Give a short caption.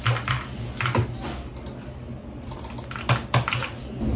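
Typing on a compact gaming keyboard: quick runs of keystroke clicks in several bursts with short pauses.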